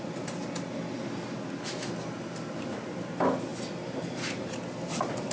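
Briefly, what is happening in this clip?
A steady background hiss broken by a handful of sharp clicks and knocks.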